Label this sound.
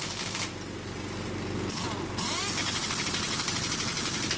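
impact wrench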